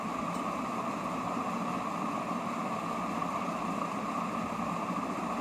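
Steady background noise: an even hiss with no distinct events.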